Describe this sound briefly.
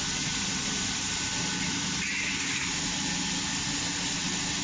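Pneumatic jolt squeeze moulding machine being worked in green sand moulding: a steady hiss and hum with a few short knocks.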